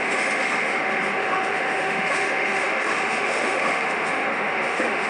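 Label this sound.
coffee roaster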